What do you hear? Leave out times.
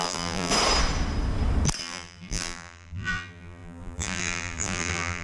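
A string of roughly eight rifle shots from a .22 rimfire mini rifle, fired at uneven intervals, with steel targets ringing briefly after some of the hits.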